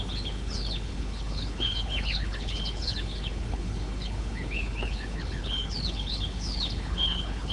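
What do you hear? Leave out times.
Male Oriental magpie-robin singing: a continuous run of short, clear whistled notes that sweep up and down in pitch, over a steady low background rumble.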